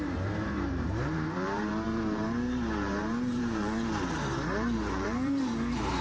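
Snowmobile engine being ridden through deep snow, its pitch rising and falling again and again as the throttle is worked.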